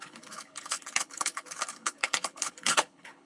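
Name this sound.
handled objects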